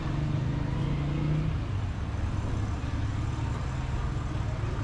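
Street traffic: a motor vehicle engine running close by, its pitch rising a little in the first second and a half and then holding steady, over the general hum of city traffic.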